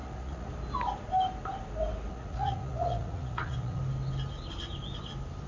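German Shepherd puppy chewing on a tennis ball, faint, with a few soft, short squeaky whines in the first half and a couple of light clicks.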